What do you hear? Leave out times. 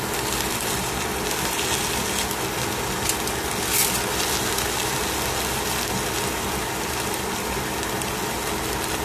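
Mackerel fillets sizzling and crackling on aluminium foil in a hot pan, with a few clicks of tongs and a wooden spatula as they are turned.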